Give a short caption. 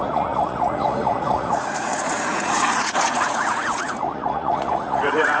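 Police car siren in a fast yelp.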